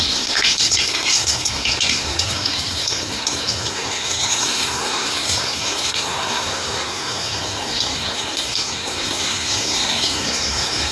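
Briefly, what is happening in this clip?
Small balls of spinach and urad dal pakoda batter dropped into hot oil, sizzling and crackling as they deep-fry.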